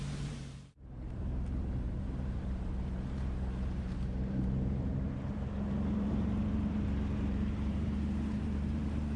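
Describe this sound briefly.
Jet ski engine running while cruising, with rushing water and wind noise.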